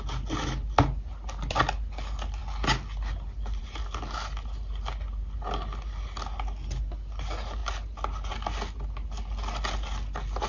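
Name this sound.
wrapping paper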